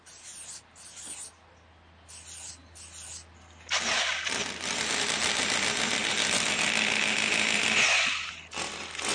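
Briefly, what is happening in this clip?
Hammer drill with a masonry bit boring into a plastered wall, a loud steady grinding rattle.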